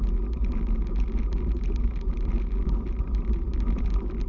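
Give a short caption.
Steady rolling rumble of a mountain bike riding over a gravel course path, picked up by a camera mounted on the bike.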